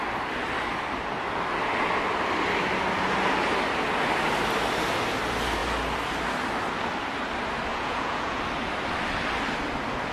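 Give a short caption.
City street traffic.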